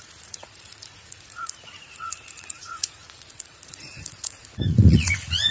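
Wild birds chirping and trilling over a steady high insect hiss, with small crackles from a wood fire. About four and a half seconds in there is a burst of low rustling noise, with a louder curving bird call.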